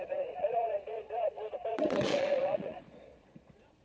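A single sharp gunshot about two seconds in, ringing briefly, over faint men's voices that die away near the end.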